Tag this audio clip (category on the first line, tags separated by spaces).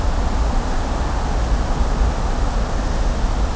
Soundscapes > Nature
nature Dendrophone data-to-sound modified-soundscape phenological-recording field-recording raspberry-pi sound-installation soundscape artistic-intervention